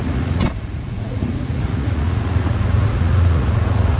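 Enduro dirt bike engine running at low revs, with one sharp knock about half a second in.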